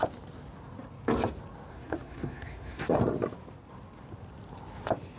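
Several irregular knocks and clinks of kitchen work: utensils and dishes knocking on a wooden work table and cutting board while vegetables are prepared.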